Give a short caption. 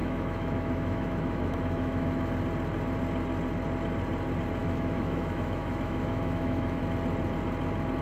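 John Deere tractor's diesel engine running steadily at constant speed while pulling a feed wagon, a continuous hum with several held tones.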